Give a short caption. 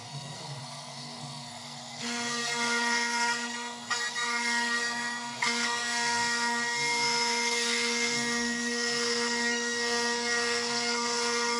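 CNC router spindle spinning a 6 mm two-flute bit at 14,000 rpm and milling plywood: a steady high whine with the hiss of the cut.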